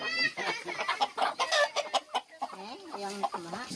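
Domestic chickens clucking in a string of short calls, with a loud, high call right at the start.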